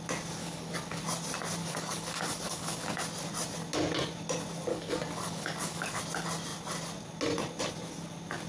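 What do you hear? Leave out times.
A slotted spatula knocking and scraping in a nonstick wok as fried chicken wings are dropped in from a plate and tossed in a sticky honey garlic butter sauce.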